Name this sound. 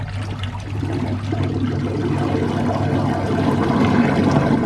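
garbage disposal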